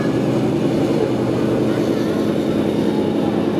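Radio-controlled model truck running, a steady engine-like drone that holds an even pitch.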